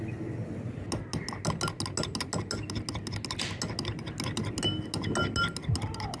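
Steel spoon beating eggs in a small glass bowl: rapid, irregular clinks of the spoon against the glass, some ringing briefly, starting about a second in.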